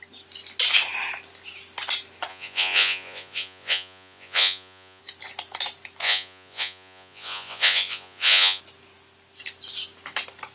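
Irregular clicks and clacks of plastic parts as a UHC Mini Uzi airsoft gun is handled and worked at, a dozen or more short sharp knocks with gaps between them.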